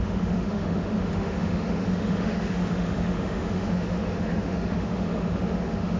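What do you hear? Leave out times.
Codecasa 51 motor yacht's diesel engines running steadily at low revs while it manoeuvres, a constant low hum over a rumble, with the churn of propeller wash at the stern.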